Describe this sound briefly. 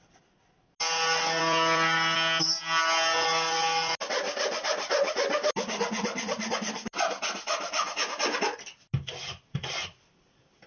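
Hand woodworking.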